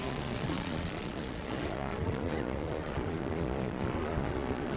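Car engines revving in a film action scene, their pitch rising and falling over a dense bed of noise.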